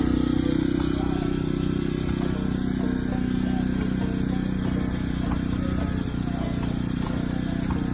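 An engine running steadily, a constant low hum with a few faint clicks over it.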